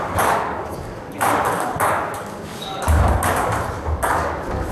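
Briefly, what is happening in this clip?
Table tennis balls clicking on bats and on the table in back-and-forth rallies, in irregular runs of quick ticks, with strokes from two tables overlapping.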